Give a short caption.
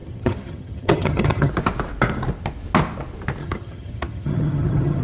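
Suitcases being handled, with irregular knocks, clicks and a couple of sharper thuds.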